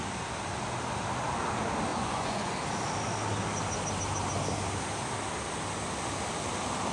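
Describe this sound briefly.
Road traffic on a riverside drive, a steady rushing noise with cars swelling past now and then, mixed with the rush of river water pouring over a low dam.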